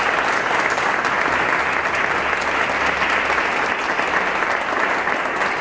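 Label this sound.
audience applause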